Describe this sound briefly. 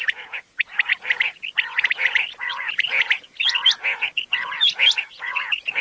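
Common quail calling: rapid runs of short, sharp calls, repeated with brief pauses.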